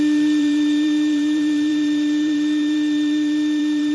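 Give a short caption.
Vacuum running steadily, sucking sludge out of a high-efficiency gas furnace's condensate trap and drain lines.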